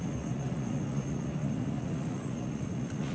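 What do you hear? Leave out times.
Steady low rumble of vehicle engines, as of street traffic running without a break.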